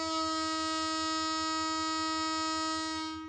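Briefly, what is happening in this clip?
Diesel locomotive running with a low, steady pulsing throb as the train approaches slowly.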